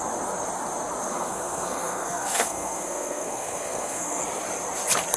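Steady high-pitched chorus of insects chirping in grass at night, with a short sharp click about two and a half seconds in and a couple more near the end.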